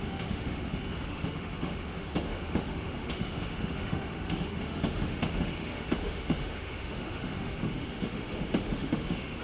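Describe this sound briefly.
Queensland Rail train running along the tracks with a steady rumble and many small clicks from the wheels over the rail joints.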